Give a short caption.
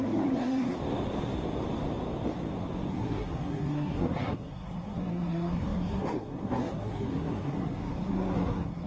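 Dirt bike engine revving up and falling back again and again as the throttle is opened and closed.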